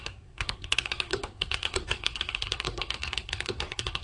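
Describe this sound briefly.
Fast continuous typing on a RAMA KARA mechanical keyboard fitted with Neapolitan Ice Cream switches, lubed and filmed, and GMK keycaps: a dense stream of keystrokes broken by a few brief pauses.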